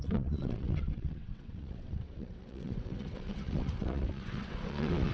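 Wind buffeting the microphone, over tap water running into a large plastic bottle.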